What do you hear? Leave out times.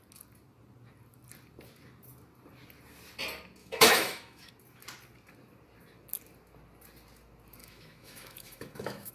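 Kitchen clatter of objects being handled and set down: scattered light clicks and knocks.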